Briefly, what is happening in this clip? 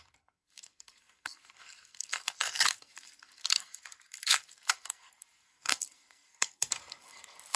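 Plastic wrapping and printed paper packaging crinkling and tearing as small toy pieces are unwrapped by hand, with scattered clicks of hard plastic parts being handled.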